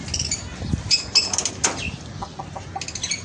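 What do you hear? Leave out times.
Caged birds flapping their wings.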